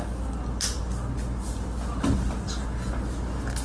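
A single sharp click about a second in, then a couple of faint knocks, over a low steady room hum.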